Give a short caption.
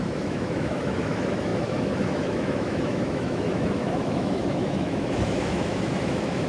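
Steady, loud rushing noise of steam venting from geothermal fumaroles close by.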